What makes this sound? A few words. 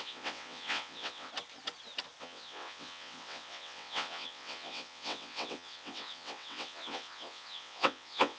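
machete chopping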